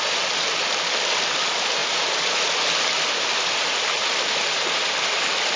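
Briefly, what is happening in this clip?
Shallow stream water running steadily over a riffle and swirling past a tree trunk: a constant, even rush that sits mostly in the high range.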